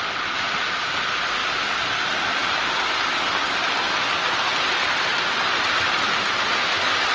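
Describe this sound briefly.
Model train rolling along the layout's track: a steady, even hiss of wheels on rail with a faint steady whine.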